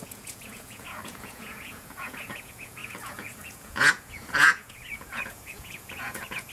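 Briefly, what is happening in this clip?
Young ducks calling: a steady chatter of soft peeping, broken by about a dozen short, loud calls that come singly or in pairs.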